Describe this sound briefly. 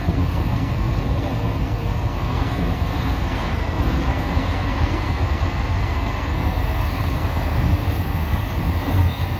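ONCF passenger train running at speed, heard from inside the carriage: a steady low rumble of wheels on track.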